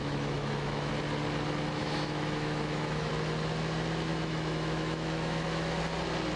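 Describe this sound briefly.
Ultralight aircraft engine running steadily on landing approach, with wind rush.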